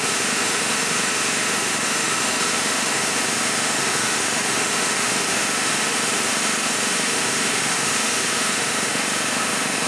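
Small engine-driven water pump running steadily at an even speed, with a fast, even chug, pumping water out of the ditch.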